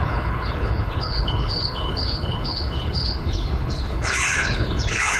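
Outdoor birdsong: a small bird repeating short, high chirps about twice a second, then two loud, harsh caw-like calls about a second apart near the end, over a steady low rumble.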